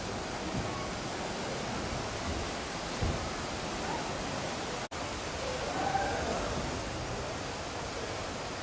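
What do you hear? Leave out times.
Steady rush of running water at a water park, an even hiss with no rhythm.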